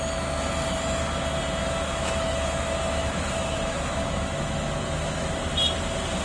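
Sumitomo asphalt paver's diesel engine running steadily with a constant tone over it, laying hot-mix asphalt. A short ringing metallic clink about five and a half seconds in.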